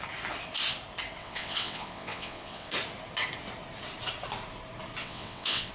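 Tarot cards being drawn and laid down on a cloth-covered table: a string of light, irregular clicks and taps, the sharpest about half a second in and again about two and a half seconds in.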